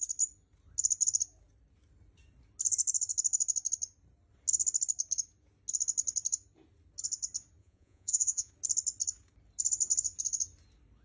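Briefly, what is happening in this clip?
Kemade kepala merah, a small red-and-black songbird, singing.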